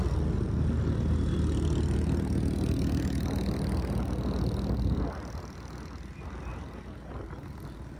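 Small motorcycle engine running steadily while riding along a rough dirt road. The engine sound drops away noticeably a little under five and a half seconds in, as the throttle eases off.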